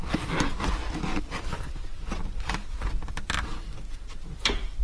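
A carpeted floor cover around a gear lever being worked loose by hand: scraping and rustling with scattered clicks and knocks, the sharpest a little before the end.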